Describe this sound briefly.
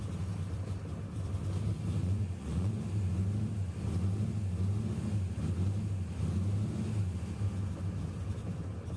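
Car engine running cold at a steady idle with no choke, heard inside the cabin through a 3-inch catted X-pipe and 2.5-inch Dynomax Super Turbo mufflers. It makes a steady low drone at about 83 dB in the cabin.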